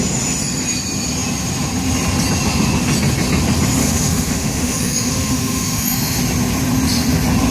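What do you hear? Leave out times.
Freight train cars rolling past close by: a steady rumble and clatter of steel wheels on the rails, with thin high squeals from the wheels coming and going.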